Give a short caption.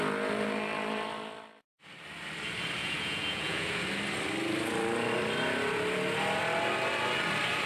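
CC 201 diesel-electric locomotive's engine running as it passes close at slow speed, mixed with street traffic.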